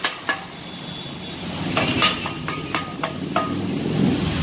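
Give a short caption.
Two metal spatulas chopping kothu parotta on an iron griddle.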